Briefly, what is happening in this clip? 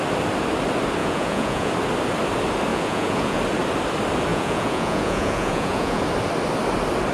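River water pouring over a dam's falls, a steady unbroken rush of noise.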